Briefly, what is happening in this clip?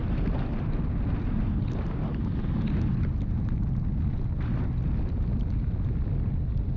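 Wind rumbling on the microphone of a camera riding on a moving Tata Altroz, over the noise of its tyres on a wet road, with scattered sharp ticks throughout.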